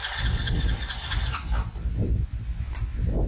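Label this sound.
ATV starter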